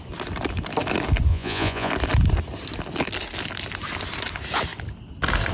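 Plastic packaging crinkling and rustling as it is handled, in quick irregular crackles with a few soft thuds. It cuts off abruptly near the end to a steady background hiss.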